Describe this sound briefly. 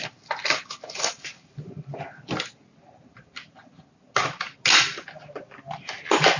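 Trading-card box packaging handled and opened by hand: scattered short crinkles, rustles and taps of wrapper and cardboard.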